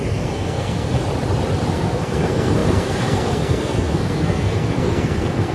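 Sea surf breaking against rocks and a concrete tetrapod breakwater, a steady wash that swells slightly around the middle, with wind rumbling on the microphone.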